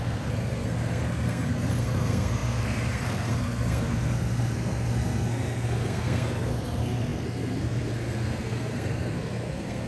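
City street traffic: a steady low engine rumble with a wash of road noise, and vehicles passing a couple of times.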